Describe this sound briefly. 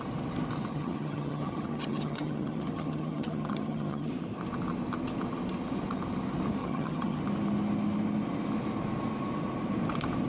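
Vehicle engine idling.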